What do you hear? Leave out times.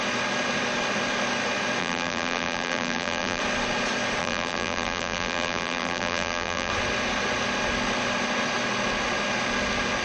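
Steady whine of an RC race boat's motor heard from the boat's deck camera.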